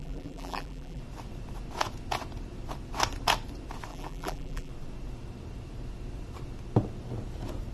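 Soft, scattered clicks of the plastic layers of a QiYi 2x3x3 cuboid puzzle being turned by hand, a little louder about three and a half seconds in.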